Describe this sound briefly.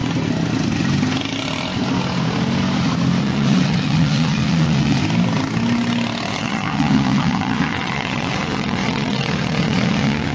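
ATV engine running under load as the quad churns through deep mud and water, its revs rising and falling again and again as the rider works the throttle.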